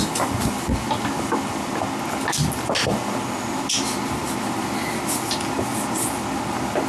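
Brown paper bag crinkling softly as a cat shifts inside it: a few scattered short rustles and crackles, the loudest about three seconds in.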